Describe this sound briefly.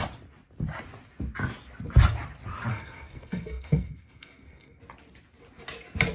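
Two dogs play-wrestling, panting, with irregular scuffling and mouthing noises.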